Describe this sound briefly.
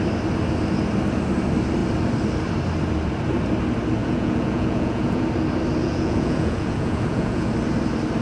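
Steady cabin noise inside a moving vehicle: a low engine hum under an even rush of road and tyre noise on a wet road.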